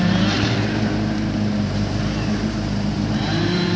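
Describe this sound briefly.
A motor engine running steadily.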